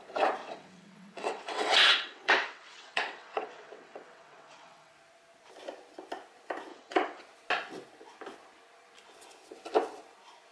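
Light metal clinks, knocks and scrapes as a hooked metal rod and a small metal plate are worked in a slot in a painted Land Rover door frame. The knocks come in two runs, the loudest about one and a half seconds in, with a quieter pause before the second run.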